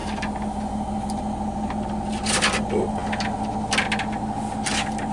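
Scattered clicks and light knocks of a shower door's aluminium track and glass panels being handled and fitted together, loudest a little under two and a half seconds in, over a steady hum.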